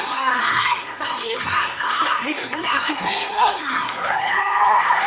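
Many children's voices chattering and calling out at once, with one long drawn-out call starting near the end.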